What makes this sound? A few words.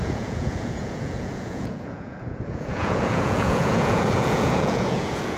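ocean waves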